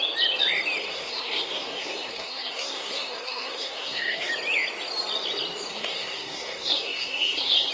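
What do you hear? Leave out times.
Outdoor nature ambience.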